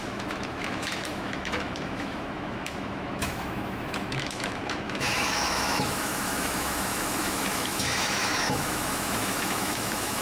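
Foil moisture-barrier bag crinkling and rustling as it is fitted over the sealer's nozzles. A little over halfway through, a nozzle-type vacuum sealer starts drawing the air out of the bag through its stainless steel twin nozzles with a steady, loud hiss.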